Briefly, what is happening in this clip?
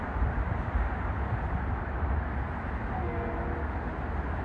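Electric commuter train approaching in the distance: a steady rumbling hiss.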